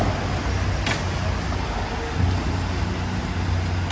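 Vehicle engine running steadily with a low rumble, and a single sharp click about a second in.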